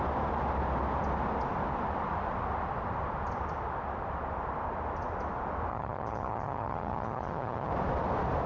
Beside the, sitting at the edge of the carpark at the Glen of the Downs nature reserve, Co. Wick - Listening to the N11
This is the sound of the N11 motorway and the birds in the trees, at the site where a road-protest was once en-camped. You can hear the traffic, the stream has dried up at this place (though it is still burbling away further down the valley). This was once a place where people gathered in 1997 live in and protect the nature reserve from a road-expansion project. Recorded with the EDIROL R09, sat at a picnic bench, listening to dog-walkers leaving in their cars, to the traffic on the main road, and the quietness of the trees themselves.